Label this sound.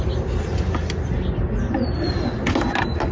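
wiring connector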